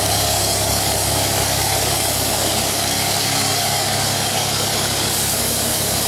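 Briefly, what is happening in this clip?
Continuous noise of power tools at work on a steam locomotive, a dense hiss over a steady mechanical hum.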